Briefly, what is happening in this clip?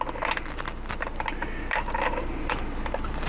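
Small clicks and taps of AAA batteries being pressed into the plastic battery compartment of a KAIWEETS KM401 multimeter.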